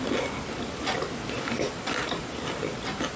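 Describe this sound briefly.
A person chewing a bite of crispy fried chicken momo (kurkure momo): irregular crunches.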